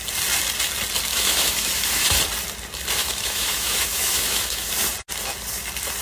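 Steady background noise of a room with one sharp knock about two seconds in, and a split-second cutout of all sound a little after five seconds.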